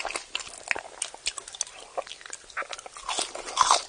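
A man biting and chewing French fries close to the microphones, mukbang-style: irregular mouth clicks and chewing noises, loudest about three and a half seconds in.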